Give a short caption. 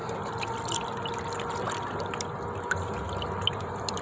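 Lake water lapping and trickling in small irregular splashes and clicks.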